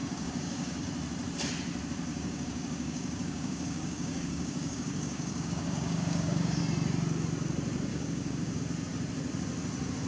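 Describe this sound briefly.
Road traffic over a steady low hum.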